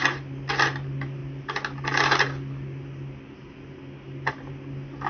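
Sheets of paper rustling as they are handled and shuffled on a desk, in several short bursts, the longest about two seconds in, then two brief rustles near the end.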